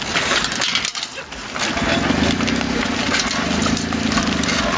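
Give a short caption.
Outdoor street noise with many light metallic rattles and clicks from a bicycle carrying two riders rolling over asphalt.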